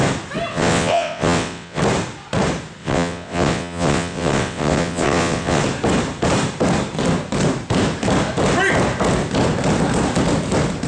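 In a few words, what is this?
ring mat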